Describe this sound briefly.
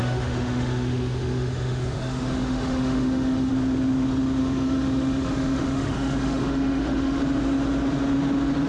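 Lambretta racing scooter's two-stroke single-cylinder engine under hard acceleration, heard onboard.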